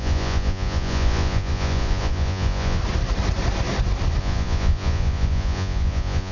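Steady low rumbling of a car idling with its window open, with wind buffeting the microphone.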